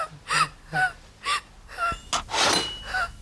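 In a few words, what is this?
woman sobbing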